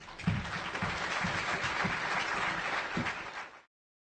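Audience applauding: many hands clapping in a dense, steady patter that cuts off suddenly just before the end.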